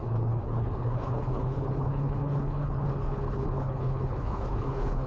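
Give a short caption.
Mazda MX-5's four-cylinder engine heard from inside the cabin at track speed.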